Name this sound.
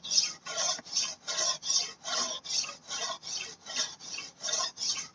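knife sharpening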